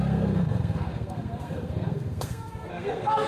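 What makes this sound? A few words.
crowd voices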